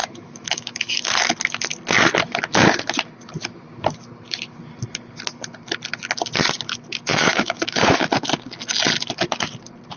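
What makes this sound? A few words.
foil wrapper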